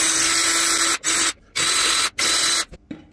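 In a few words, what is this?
cordless drill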